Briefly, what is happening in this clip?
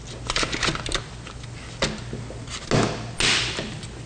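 Hard plastic humidifier parts clicking and knocking as a notched scale control insert is pressed onto a water panel's distribution tray, its notches lining up with the tray's tabs. The clicks come irregularly.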